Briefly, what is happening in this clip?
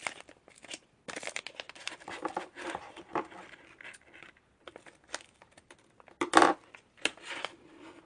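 Yummy Nummies gummy-mix powder packets crinkling as they are handled and tapped, and tearing as they are opened, with a few louder rustles.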